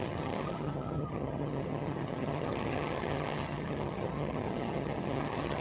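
Shallow surf washing in at the shoreline, with wind rumbling on the microphone. A wave rushes in and splashes about two and a half seconds in.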